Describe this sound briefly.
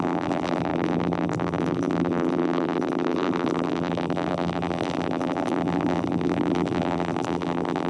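Motor vehicle engines droning.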